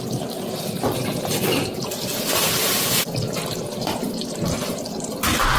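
Pot of tomato stew simmering with soft bubbling and dripping, and a few clicks and small splashes as pieces of pomo are put in with metal tongs; the loudest splash comes about five seconds in.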